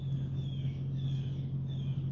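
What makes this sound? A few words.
bird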